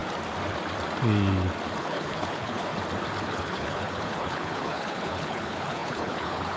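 Shallow mountain stream flowing steadily over rocks and gravel.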